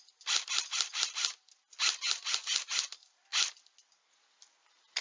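Airsoft rifle firing in quick strings of sharp shots, about seven a second: two strings of about a second each, then a single shot. A sharp click follows near the end.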